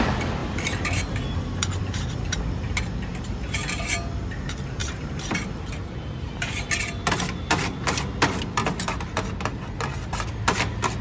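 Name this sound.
kitchen utensils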